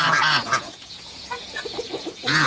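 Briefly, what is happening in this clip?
A flock of African geese honking, many calls overlapping.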